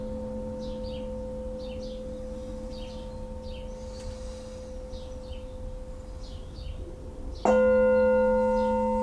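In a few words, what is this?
bell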